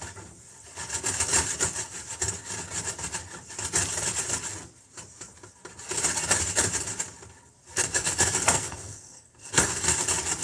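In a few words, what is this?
frying pan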